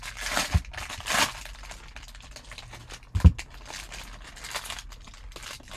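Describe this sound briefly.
Foil wrapper of a baseball trading-card pack crinkling as it is torn open and pulled apart by hand, in irregular bursts.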